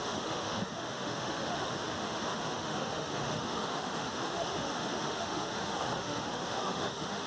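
Muddy floodwater rushing down a road in a cloudburst, with heavy rain falling: a steady, loud rush of water.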